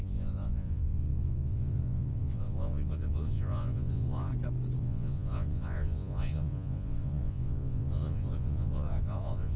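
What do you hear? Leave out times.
Turbocharged Buick T-Type V6 engine and road rumble heard inside the moving car.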